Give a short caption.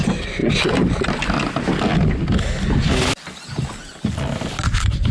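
Wind rumbling on the microphone, with a few scattered knocks and clicks.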